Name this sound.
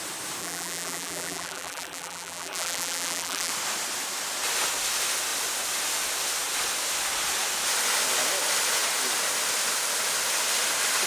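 waterfall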